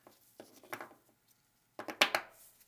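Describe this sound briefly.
Small metal parts of a diesel injection pump's end cap clicking and clattering against each other and the workbench as they are handled, in three short bursts.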